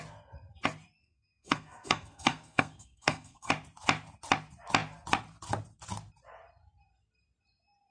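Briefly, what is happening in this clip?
Kitchen knife chopping a red bell pepper on a round wooden chopping board, the blade knocking on the wood. Two single strokes come first.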